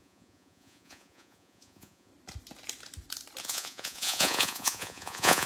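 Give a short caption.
Foil wrapper of a Panini Mosaic football card pack crinkling and tearing as it is ripped open by hand. After a quiet start with a few light taps.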